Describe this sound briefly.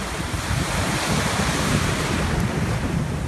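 Ocean surf washing in small breaking waves, with wind buffeting the microphone.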